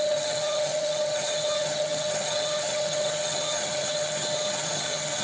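CNC router spindle running with a steady high whine while its bit carves a relief pattern into a wooden board, over a constant rushing cutting noise.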